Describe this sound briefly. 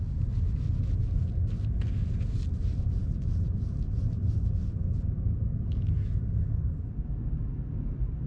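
Steady low rumble.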